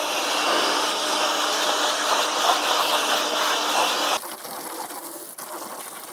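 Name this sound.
hose spray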